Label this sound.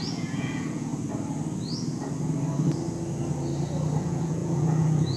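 bird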